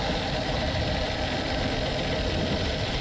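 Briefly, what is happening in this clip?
Cordless drill running steadily as it bores into a wooden boat timber.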